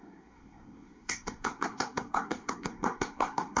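A quick, even run of sharp clicks by hand, about five a second, starting a little over a second in after a short near-silence.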